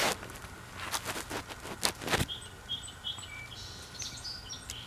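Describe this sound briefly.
Clicks, knocks and scrapes of grilled chicken pieces being lifted off a wire grill rack onto a plastic plate.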